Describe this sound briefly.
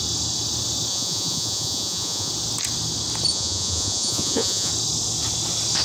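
A steady, high-pitched chorus of insects chirring outdoors.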